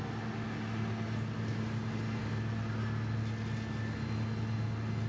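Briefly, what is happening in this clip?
Diesel engines of an asphalt paver laying gravel and the dump truck feeding its hopper, running together in a steady, unbroken low hum.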